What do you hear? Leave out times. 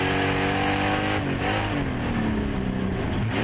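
Factory stock dirt-track race car's engine running hard, heard from inside the cockpit. The revs hold high and steady for long stretches.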